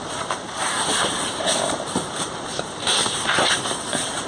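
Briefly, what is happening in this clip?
Pages of a paperback book being leafed through: faint, scattered rustles and flicks of paper.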